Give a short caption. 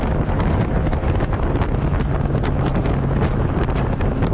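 Turbocharged 1999 Mazda Miata's 1.8-litre four-cylinder engine under hard driving on track, its note rising and falling with the revs. Heavy wind noise from the open cockpit runs throughout.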